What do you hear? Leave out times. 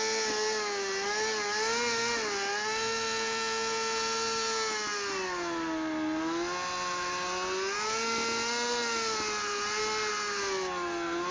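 Kawasaki Ninja 636's inline-four engine held at high revs through a long burnout, its pitch wavering up and down as the throttle is worked while the rear tyre spins in snow.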